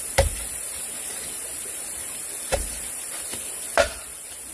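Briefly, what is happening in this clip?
Machete chopping and splitting a green bamboo tube.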